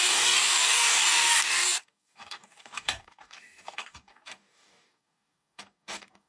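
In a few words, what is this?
cordless drill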